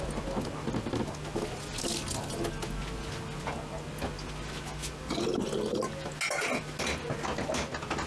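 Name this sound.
sink tap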